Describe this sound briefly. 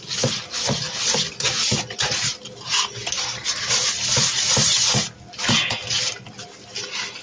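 A sponge squeezed and swished by a rubber-gloved hand through wet, pasty cleaning powder.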